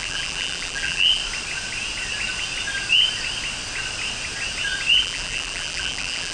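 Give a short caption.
Chorus of chirping night animals.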